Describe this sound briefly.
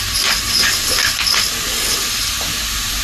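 Hand-twisted pepper mill grinding black pepper.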